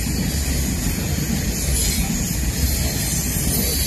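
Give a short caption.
A freight train of covered boxcars behind an HXD1 electric locomotive rolls past, with a steady rumble and clatter of wagon wheels on the rails.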